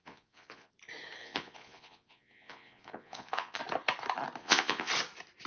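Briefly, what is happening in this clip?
A cardboard Barbie doll box and its plastic packaging being handled and pulled open: a few scattered clicks.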